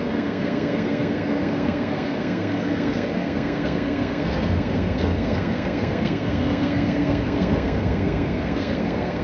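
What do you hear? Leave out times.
New York City subway train on an elevated line, heard from inside the car as it pulls away from a station and runs along the track. A steady motor tone gives way to heavier running noise.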